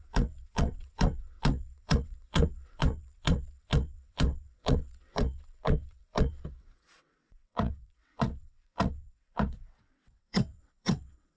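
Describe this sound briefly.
A nail driven into a wooden board with the back of a hatchet.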